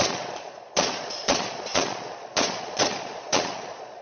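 Glock 20 pistol firing full-power 10mm Auto rounds: eight loud, sharp shots in quick succession, roughly half a second apart, each fading quickly.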